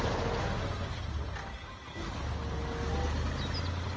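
Diesel engine of a concrete mixer truck pulling away, with a strong low rumble. The engine note drops briefly about two seconds in and then picks up again.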